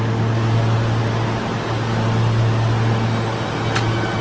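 Subway train approaching the station: a steady low hum and rumble with a hiss over it, and a sharp click about four seconds in as its front car comes alongside.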